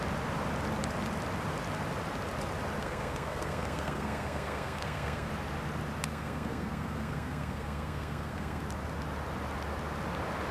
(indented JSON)
{
  "title": "Utena, Lithuania, strong windm rain starts",
  "date": "2022-02-18 15:50:00",
  "description": "Going back to my hone from daily walk.",
  "latitude": "55.52",
  "longitude": "25.59",
  "altitude": "100",
  "timezone": "Europe/Vilnius"
}